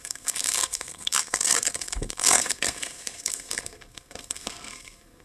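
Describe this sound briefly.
Plastic foil wrapper of a 2012 Bowman baseball card pack crinkling and tearing as it is ripped open by hand.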